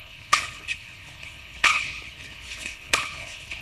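Pickleball paddles hitting a hollow plastic pickleball in a rally: three sharp pocks about 1.3 seconds apart, with fainter taps between them.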